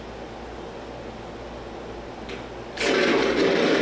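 Dry-erase marker writing on a whiteboard: faint at first, then a loud, noisy stretch lasting about a second, about three seconds in.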